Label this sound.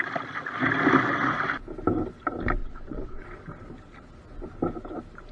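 kayak paddling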